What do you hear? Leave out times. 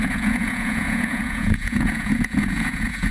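Steady, loud rush of wind and snow sliding under a ski or snowboard run down a groomed slope, picked up by a camera riding low over the snow, with a muffled sound that barely changes.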